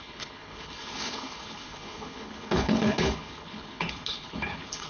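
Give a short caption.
Breaded yam croquettes deep-frying in a small saucepan of hot oil, a steady bubbling sizzle.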